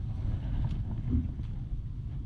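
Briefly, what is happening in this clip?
Wind buffeting the camera's microphone aboard a small fishing boat: a steady low rumble with irregular flutter, with a few faint knocks.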